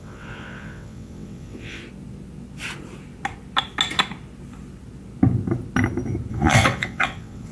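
Scattered light clicks and knocks of handling noise over quiet room tone, in two clusters, the loudest knock about six and a half seconds in.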